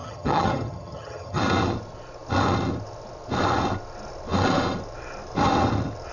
Sound effects > Objects / House appliances
Air being blown into a plastic soda bottle.